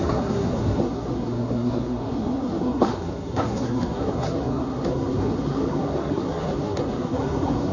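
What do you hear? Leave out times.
London Metropolitan tramcar 331 running along the track, heard inside its saloon: a steady rumble of wheels on rail with a few sharp clicks. Over it the motor and gear whine climbs slowly in pitch as the tram picks up speed.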